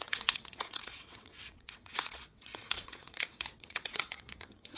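Foil wrapper of a Pokémon Evolutions booster pack crinkling and tearing as it is pulled open by hand, a run of irregular sharp crackles.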